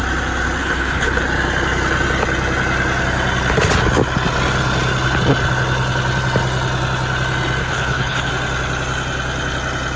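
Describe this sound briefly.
John Deere 5205 compact utility tractor's diesel engine running steadily.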